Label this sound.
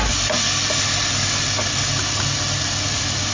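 frying food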